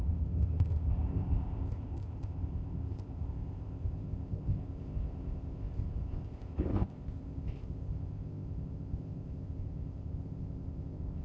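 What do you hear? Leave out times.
A car driving on the road, with a steady low rumble of engine and tyre noise.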